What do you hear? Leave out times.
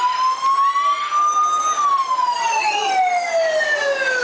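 A wailing siren.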